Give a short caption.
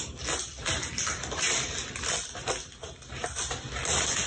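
Plastic toy packaging being handled and opened: a string of irregular crinkles and crackles.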